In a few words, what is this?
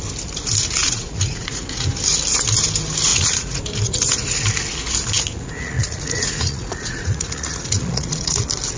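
foil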